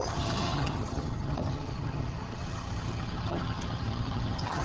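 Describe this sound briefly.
Tow truck engine running steadily, heard from inside the cab, with a few sharp clicks and knocks.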